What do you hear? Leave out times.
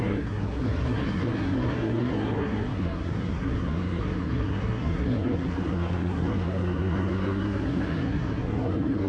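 DIRTcar UMP Modified race cars' V8 engines running at speed around a dirt oval as the field laps past. The sound holds steady throughout, with voices over it.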